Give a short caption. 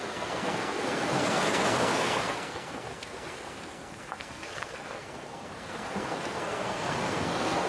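Ocean waves breaking and washing in.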